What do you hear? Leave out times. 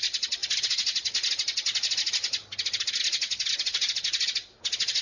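House sparrows chirping.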